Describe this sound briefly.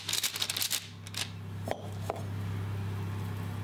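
Hands shaping sticky scone dough and setting it on a parchment-lined baking tray: soft rustling of the paper and a few light taps.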